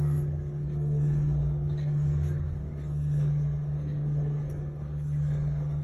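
Three bronze church bells cast by Perrin-Martin in 1860 ringing together in full peal, heard close up in the belfry: a deep steady hum that swells and fades about once a second as the swinging bells strike.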